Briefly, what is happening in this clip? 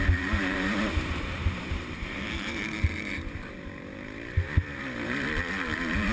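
Motocross bike engine racing around a dirt track.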